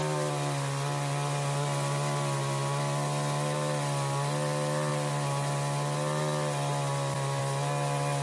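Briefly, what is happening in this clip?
Maestro 22-inch two-stroke chainsaw running at high revs under load, cutting sonokeling (Indian rosewood) limbs.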